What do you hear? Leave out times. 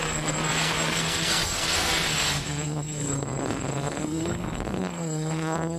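Electric motors and propellers of an OFM Seeker 450 quadcopter buzzing steadily in flight, heard from the camera mounted on the drone, with a thin steady high whine above the hum.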